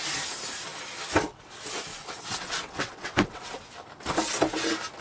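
Polystyrene foam packing block being pulled out of a cardboard box: foam scraping and rustling against the cardboard, with squeaks and several sharp knocks.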